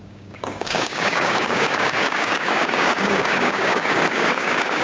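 Audience applauding at the end of a classical guitar piece, breaking out a little over half a second in after a brief hush and continuing steadily.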